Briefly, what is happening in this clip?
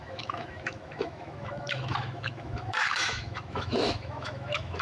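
A person eating close to the microphone.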